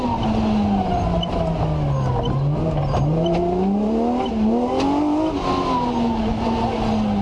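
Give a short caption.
BMW M3 engine of a TMC off-road racer heard from inside the cabin, revving up and dropping back over and over through gear changes and lifts off the throttle.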